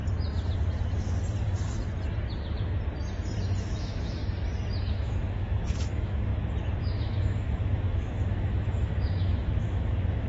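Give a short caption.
Small birds chirping and twittering over a steady low rumble from a distant diesel freight train approaching. The rumble grows slightly louder.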